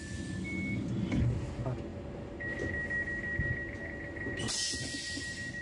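Train carriage door's closing warning: a couple of short high beeps, then a steady high tone from about halfway through. A burst of air hiss comes near the end as the sliding door starts to close.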